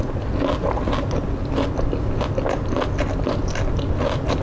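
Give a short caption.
Crunching and chewing of raw vegetables: many short, crisp bites and chews in steady succession.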